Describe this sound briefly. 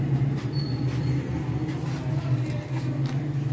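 Silicone spatula stirring and scraping thin vermicelli as it fries in a little ghee in a pan: irregular light scrapes and clicks over a steady low hum.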